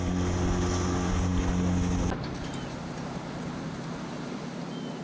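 Motorboat engine running with a steady low hum, which stops abruptly about two seconds in and leaves a quieter steady background hum.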